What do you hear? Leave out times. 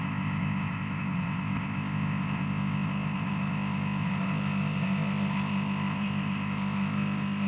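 Quad bike's engine running while riding along a road, its pitch steady.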